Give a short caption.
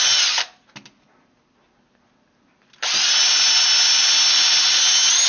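Cordless drill boring pilot holes into a wooden block so the wood won't split.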